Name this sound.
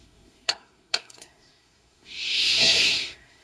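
spray can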